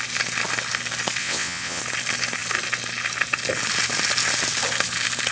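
Beef steak searing in a stainless steel pan: a steady sizzle with scattered small pops.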